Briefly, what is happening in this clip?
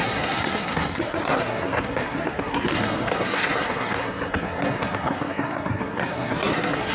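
New Year's fireworks and firecrackers going off all over a city at once: a continuous crackle with frequent sharp bangs, some near and some far, overlapping without pause.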